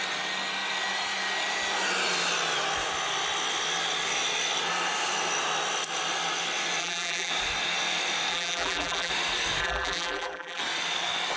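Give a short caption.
EGO POWER+ cordless power head driving its 22-inch bristle brush attachment, the spinning brush sweeping through dead lawn grass with a steady electric whir.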